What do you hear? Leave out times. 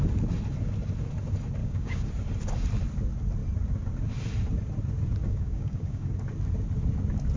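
Wind buffeting the microphone: a loud, steady low rumble.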